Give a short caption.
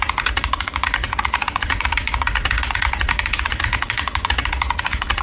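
Fast, steady touch-typing on a succession of mechanical keyboards fitted with ABS doubleshot SA-profile keycaps, among them a GMMK Compact with lubed Kailh Box Red switches.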